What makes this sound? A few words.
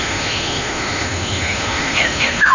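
songbird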